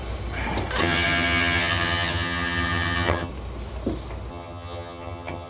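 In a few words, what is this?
drill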